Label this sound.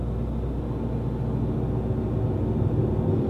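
music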